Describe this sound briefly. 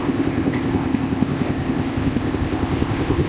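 An engine running steadily.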